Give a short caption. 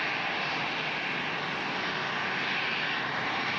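Airbus A319-111 jet airliner with its two CFM56 turbofan engines running steadily as it taxis onto the runway for departure: an even engine rush with a faint steady whine.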